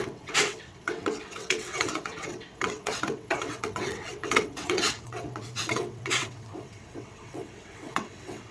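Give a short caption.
A spoon stirring tea in a steel pot, scraping and clinking irregularly against the pot.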